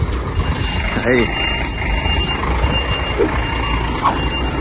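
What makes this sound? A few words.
reversing alarm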